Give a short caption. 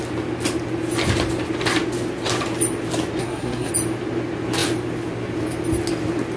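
Project bags being handled and rummaged through.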